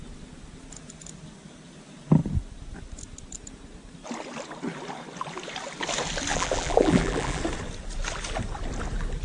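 A single sharp knock about two seconds in, then water splashing and sloshing that builds toward the end as a hooked smallmouth bass thrashes at the surface beside a kayak.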